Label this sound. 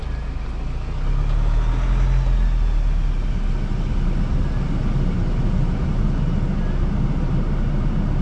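pickup engine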